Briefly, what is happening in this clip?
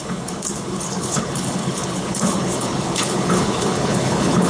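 Silicone basting brush dabbing marinade from a glass bowl onto raw racks of lamb on a metal sheet pan, with wet, sticky brushing and frequent small clicks and taps.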